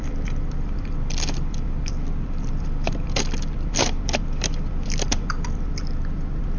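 A person chewing forkfuls of sauce-covered fries, with short sharp mouth clicks scattered through, over a steady low hum.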